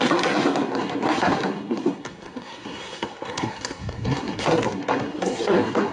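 Thin clear plastic packaging crinkling and rustling as it is handled and pulled free of a cardboard box, with irregular light taps and knocks of the box being turned over.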